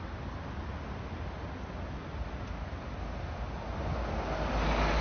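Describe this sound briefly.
City street traffic heard from a moving tour bus: a steady low rumble of engines and tyres.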